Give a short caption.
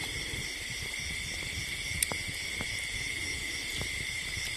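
Steady chorus of night insects, an even high trill with several layered pitches, with a few faint campfire crackles.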